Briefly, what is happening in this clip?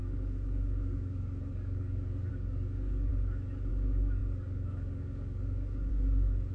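Mitsubishi Lancer Evolution X race car's turbocharged four-cylinder engine idling, a steady low rumble heard from inside the cabin, swelling slightly a few times.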